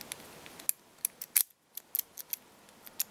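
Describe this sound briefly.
Sharp little metallic clicks and ticks of a brass key being handled against a lock cylinder.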